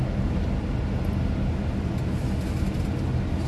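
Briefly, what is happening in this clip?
Cab noise of a moving motorhome: a steady low engine drone with tyre noise on a wet road.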